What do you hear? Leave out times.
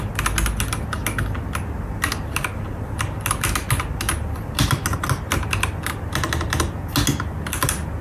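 Continuous fast typing on a Royal Kludge RKH81 hot-swap mechanical keyboard fitted with Cyan switches: a dense, uneven patter of key clicks.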